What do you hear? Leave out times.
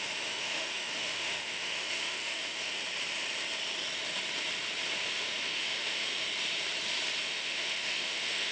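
Royal Fireworks Hurricane cone fountain firework burning, its jet of sparks giving a steady hiss.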